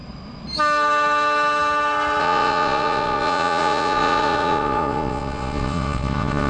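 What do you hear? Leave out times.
Locomotive horns sounding the Semboyan 35 signal over the low rumble of trains.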